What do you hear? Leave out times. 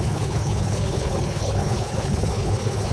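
Steady, loud rumbling outdoor noise.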